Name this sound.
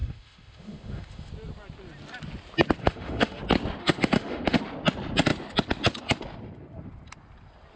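goose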